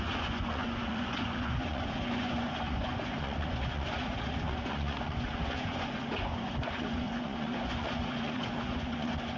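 Gusty storm wind on the microphone over choppy water lapping around a swamped fishing boat on its lift, with a steady low hum underneath and a few sharp knocks.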